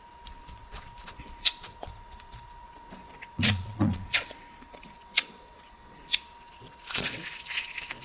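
Close-miked eating sounds: a few soft clicks and a knock with crackles about three and a half seconds in as the food is handled. From about six and a half seconds in, crackly biting and chewing of hot-sauced pizza and fried chicken.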